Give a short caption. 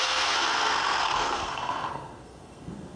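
Electric jigsaw running at speed, its reciprocating blade cutting a wooden board with a loud, steady buzz.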